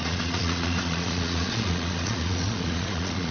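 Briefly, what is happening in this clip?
Union Pacific double-stack intermodal freight cars rolling past: a steady rumble of steel wheels on the rail, with thin high wheel squeals and scattered clicks over the top.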